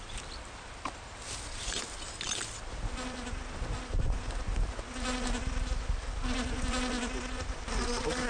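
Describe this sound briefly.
Bumblebee buzzing as it forages in a poppy flower.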